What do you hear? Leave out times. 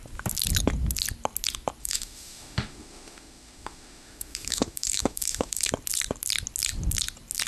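A man's close-miked mouth sounds for ear-eating ASMR: smacking and clicking of lips and tongue.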